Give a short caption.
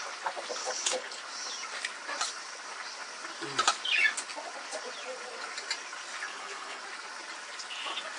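Metal spoon clinking and scraping on a steel plate while eating rice pudding, as scattered sharp clicks.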